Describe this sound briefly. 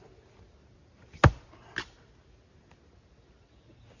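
Steel head of a Fiskars splitting tool chopping into a large round of ash.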